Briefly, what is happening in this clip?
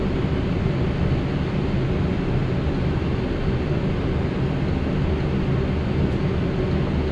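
Boeing 777F airliner on final approach: a steady low rumble of engine noise and rushing air, unchanging throughout.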